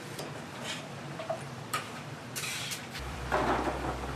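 Stall kitchen clatter of metal utensils clinking, with a short hiss. About three and a half seconds in comes the loudest sound: a steel scoop tipping sticky glazed fried chicken onto a steel tray, the pieces tumbling and scraping on the metal.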